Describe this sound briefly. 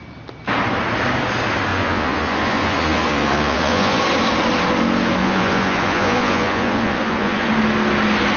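City street traffic noise.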